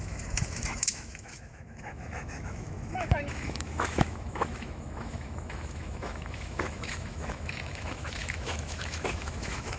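Footsteps walking on a sandy gravel path: scattered, irregular soft crunches and ticks over a low steady outdoor background.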